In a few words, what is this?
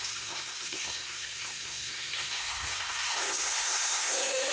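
deep frying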